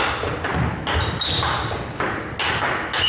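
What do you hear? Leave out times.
Table tennis rallies: a plastic ball pinging sharply off rubber bats and the table.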